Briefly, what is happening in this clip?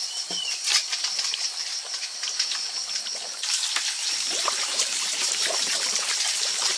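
Outdoor rural ambience: water trickling or dripping, with short bird chirps, a steady high-pitched whine throughout and scattered sharp knocks.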